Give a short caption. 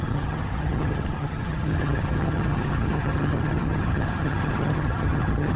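Honda Titan 125 ES motorcycle's air-cooled single-cylinder four-stroke engine running steadily in fifth gear at highway speed, with wind rushing over the microphone.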